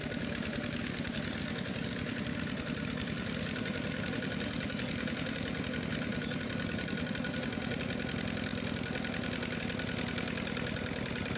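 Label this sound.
walking tractor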